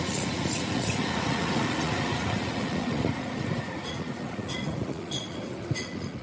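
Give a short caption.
Harsh, continuous metalworking machine noise with a metallic screech.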